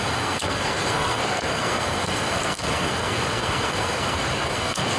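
Mouth sounds of a person chewing green tamarind pods: a few sharp crunches and clicks spread out over a steady hiss, the loudest near the end.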